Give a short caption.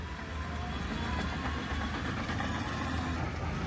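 Diesel engine of a heavy tracked bulldozer running steadily under load. Faint squealing tones drift up and down over the engine, and there are a couple of sharp metallic clanks later on.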